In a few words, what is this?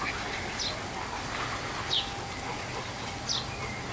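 animal call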